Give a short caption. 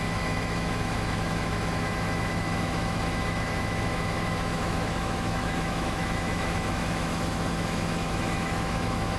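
Tour helicopter's engine and rotor noise heard inside the passenger cabin: a loud, steady drone with several steady whining tones.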